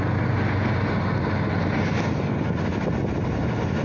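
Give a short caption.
Pakistan Railways diesel locomotive and its passenger coaches passing close by, a loud, steady low rumble of engine and wheels on the rails.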